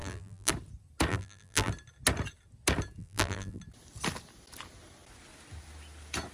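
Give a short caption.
A heavy cleaver chopping raw chicken on a thick wooden chopping block.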